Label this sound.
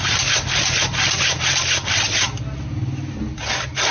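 hand saw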